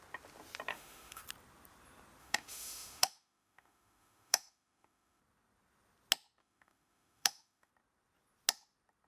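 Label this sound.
hammer and chisel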